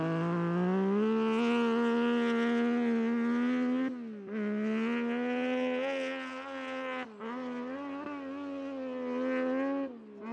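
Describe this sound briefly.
Triumph 675 three-cylinder motorcycle engine in a Piaggio Ape proto race car, revving hard, with the revs rising and falling again and again.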